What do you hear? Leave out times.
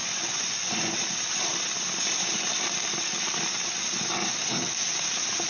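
Wagyu slices sizzling on a yakiniku grill.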